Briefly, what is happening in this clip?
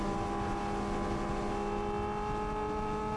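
Motorcycle engine running under way at a steady road speed, over a constant rush of wind and road noise.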